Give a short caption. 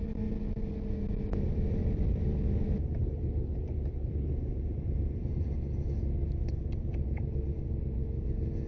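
Sport motorcycle engine heard from the rider's helmet camera, with wind rushing on the microphone. The engine holds a steady note.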